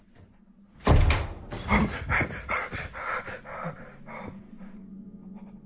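A sudden loud bang about a second in as a bedroom door swings open, followed by about three seconds of rapid, rough, irregular noises, then a few faint clicks near the end.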